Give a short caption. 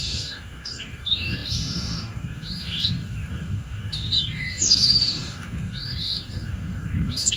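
Songbirds singing in a dawn chorus: many short chirps and whistled phrases overlapping throughout.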